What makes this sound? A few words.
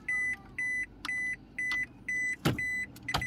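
car warning buzzer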